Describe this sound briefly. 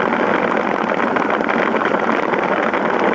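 Yamaha Fazer YS250 motorcycle's single-cylinder engine running on the move, under a steady rush of wind noise over the microphone.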